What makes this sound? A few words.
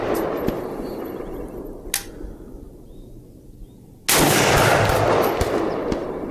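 rifle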